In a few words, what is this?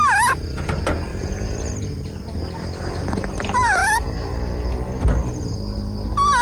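monkey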